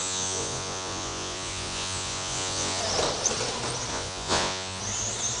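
Electric 1/10 RC stadium trucks with 13.5-turn brushless motors racing: a steady hiss with short high-pitched motor whines sweeping up and down as the trucks accelerate and brake. A sharp knock about four and a half seconds in.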